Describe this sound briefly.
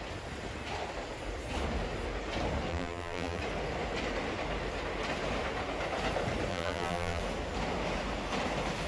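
Norfolk Southern double-stack intermodal freight train rolling over a steel girder bridge.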